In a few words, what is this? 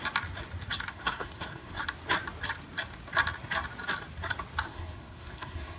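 socket wrench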